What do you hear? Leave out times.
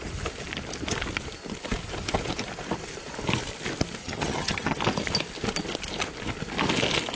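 Mountain bike descending a rocky forest trail: tyres crunching over loose stones, with frequent short knocks and rattles from the bike as it hits rocks, over a rush of wind on the microphone.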